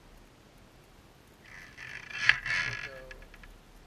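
A steel wire cable scraping through the locking body of a plastic cable seal as the seal is bypassed, about a second and a half of rasping with one sharp click in the middle, then a few light ticks.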